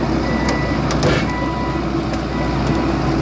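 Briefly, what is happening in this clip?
John Deere 892 ELC excavator's diesel engine running steadily while the machine moves, with its travel alarm beeping in a regular pattern throughout.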